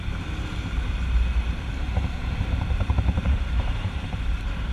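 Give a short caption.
Hozaka 150 GNX 150 cc motorcycle running at steady cruising speed, its engine heard under heavy wind buffeting on the microphone.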